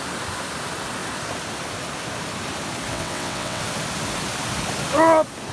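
Muddy monsoon runoff rushing over rocks and landslide debris in a steady torrent. About four and a half seconds in, a short voice sound cuts through, and the rush is a little quieter after it.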